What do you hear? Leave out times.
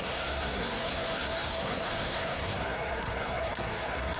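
Road bicycle rolling at racing speed in a pack: wind rushing over a GoPro microphone, with road and drivetrain noise and a steady hum.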